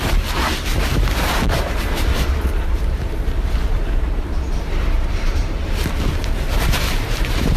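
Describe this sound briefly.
Shopping cart rolling over a hard store floor with the camera riding on it: a steady low rumble with scattered knocks and rattles.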